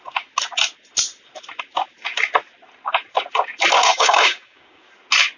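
Clear plastic blister packaging crinkling and crackling as hands peel it away from the card and pull the toy car out, in quick irregular crackles with a dense, loud run of crackling about three and a half seconds in.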